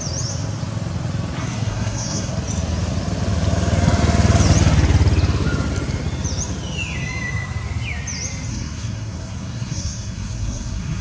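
A bird repeats a short, sharp chirp about every second and a half. Meanwhile the low rumble of a motor vehicle swells and fades, loudest about four and a half seconds in. A couple of falling whistles come near the two-thirds mark.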